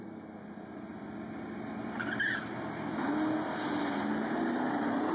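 Drag-racing cars, a Pontiac Trans Am and a Corvette, launching off the start line. Their engines rise steadily in pitch and grow louder as they accelerate down the strip.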